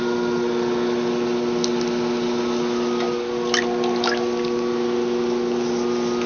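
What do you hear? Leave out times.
Electric potter's wheel running with a steady hum and a fainter whine that drifts slightly in pitch, under soft wet sounds of hands centering and opening a lump of clay on the spinning wheel head.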